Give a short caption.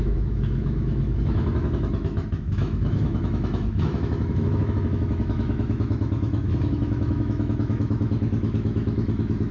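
2002 Yamaha Royal Star Venture's V4 engine running at a steady idle on choke just after a cold start.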